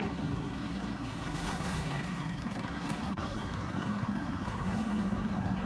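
Small boat's engine idling, a steady low hum, with a sharp click about a quarter second in.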